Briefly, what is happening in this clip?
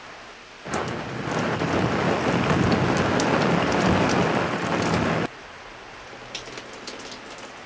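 Steady rain falling.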